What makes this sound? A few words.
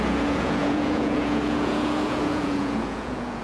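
train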